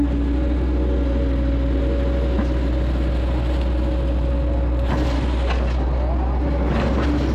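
Hitachi hydraulic excavator's diesel engine running steadily under digging load, with a steady hydraulic whine over the low hum as the boom and bucket work. A couple of brief knocks or scrapes come about four and a half and six and a half seconds in as the bucket works the mud.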